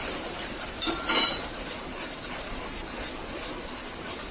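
A steel ladle clinks once against a kadai about a second in, as hot ghee and oil go into a besan and sugar mixture, followed by a short rustle and faint stirring with a wooden spatula. A steady high-pitched trill runs underneath.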